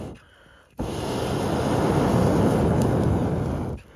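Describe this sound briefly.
Breath blown hard through a telescopic metal blow pipe onto glowing embers: three long, steady blows with short pauses between them for breath, to fan a reluctant ember bed of frozen wood into flame. Faint crackles come from the fire.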